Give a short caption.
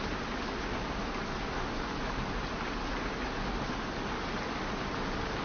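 Steady rainfall: an even, unbroken hiss of rain with fine ticks of individual drops through it.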